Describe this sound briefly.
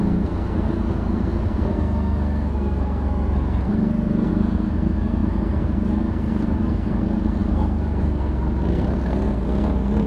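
CF Moto CForce 1000 ATV's V-twin engine running, its revs rising and falling with the throttle.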